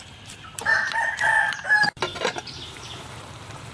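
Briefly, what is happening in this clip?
Chickens clucking and a rooster crowing in the background, over sharp clicks and taps of a knife on a wooden cutting board and a spoon in a bowl.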